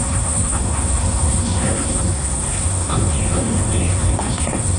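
Birds chirping in short falling calls every half second or so, over a steady high-pitched insect drone.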